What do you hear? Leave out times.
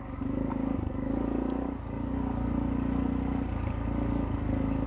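Suzuki four-stroke single-cylinder dual-sport motorcycle engine running while the bike is ridden along a sandy dirt trail, its note rising and dipping with the throttle. Clatter and scraping from the bike going over the rough ground run underneath.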